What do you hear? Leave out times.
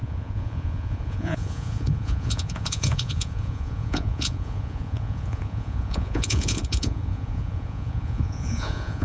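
Adjustable wrench working the metal fittings of the faucet's water supply lines under a kitchen sink: irregular metal clicks and knocks as the connections are loosened, over a steady low hum.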